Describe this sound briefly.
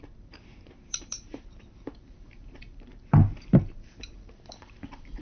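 A person eating from a bowl with chopsticks.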